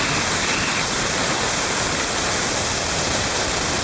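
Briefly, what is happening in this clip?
Steady, loud rush of wind over the microphone of a motorcycle riding at speed, with road noise beneath it and no clear engine note.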